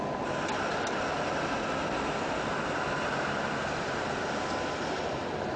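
Steady city-street ambience: a constant hum of traffic and the open square, with a couple of light clicks about a second in.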